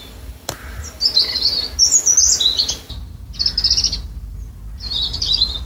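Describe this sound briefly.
Songbirds singing: short, high chirping phrases that come one after another with brief gaps, over a faint low rumble.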